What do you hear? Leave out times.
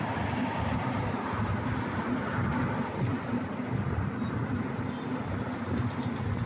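Urban street traffic noise: a steady rumble and hiss of passing road vehicles, with an uneven low rumble throughout.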